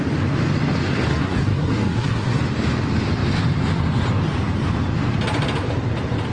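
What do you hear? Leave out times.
Double-stack intermodal container train rolling past on well cars: a steady rumble of steel wheels on rail, with scattered clicks and clacks as the wheel trucks cross rail joints.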